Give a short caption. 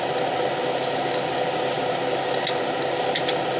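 Cabin of a highway coach standing with its engine idling: a steady hum and hiss that holds at one level.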